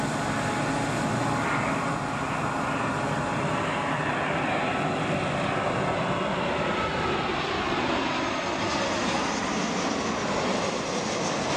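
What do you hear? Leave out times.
Boeing 737-700 airliner on final approach, its two CFM56-7B turbofans running loud and steady as it passes low overhead.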